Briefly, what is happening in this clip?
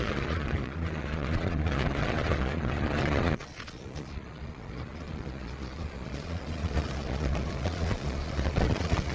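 Indistinct voices over a loud, steady low rumble.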